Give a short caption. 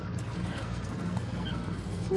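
Many short bird calls repeating over a steady low hum.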